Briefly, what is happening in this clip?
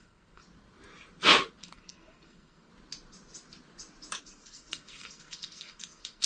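A power drill given short trigger bursts.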